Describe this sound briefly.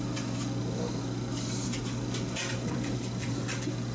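Indoor room tone: a steady low hum with a few small scattered clicks and rustles.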